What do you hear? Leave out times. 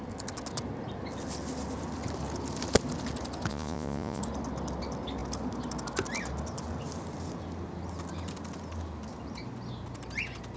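Guinea pig munching grass right at the microphone: quick runs of crunching clicks as it bites and chews. A few brief high chirps are scattered through.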